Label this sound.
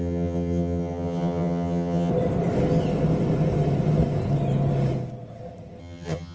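motor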